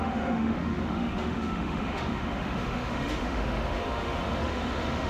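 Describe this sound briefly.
Belt-driven flour mill running while grinding wheat: a loud, steady mechanical rumble and hum.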